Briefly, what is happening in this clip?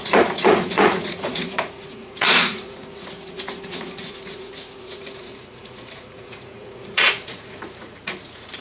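A 12 mm wrench working the positive motor terminal nut off a starter solenoid.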